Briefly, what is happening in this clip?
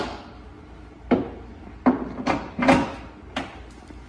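A 2019 Ford Mustang Bullitt's hood being opened: a sharp click as the latch releases.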